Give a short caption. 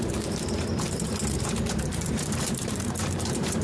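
A small hand tool scraping and picking old soil out of a bonsai hornbeam's root ball: a rapid, irregular crackle of soil grains and fine roots being raked loose.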